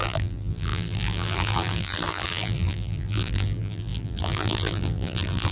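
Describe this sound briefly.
Shallow muddy water sloshing and splashing in irregular bursts as hands grope through it for a catfish.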